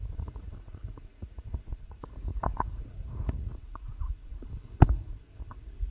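Low rumbling handling noise with scattered small clicks and knocks, and one sharp thump about five seconds in that is the loudest sound.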